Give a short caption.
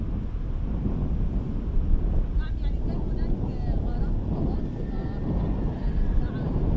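Outdoor ambience from a live camera microphone.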